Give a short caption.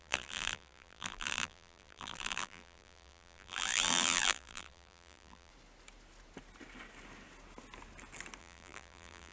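Cordless DeWalt brushless drill fitted to an ice auger being handled.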